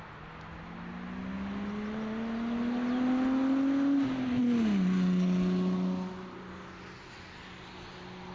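Tuned Volkswagen-group car accelerating away, its engine revs climbing for about four seconds. A gear change about four seconds in drops the pitch sharply, and the engine pulls on at steadier revs as it grows quieter.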